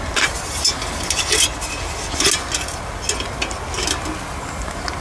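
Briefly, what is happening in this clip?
Small wood fire of fatwood shavings and twigs, just lit with a fire steel, crackling faintly: about a dozen sharp snaps at irregular intervals.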